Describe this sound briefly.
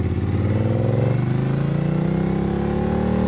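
Triumph Bobber Black's 1200 cc parallel-twin engine and exhaust under way. It runs steadily.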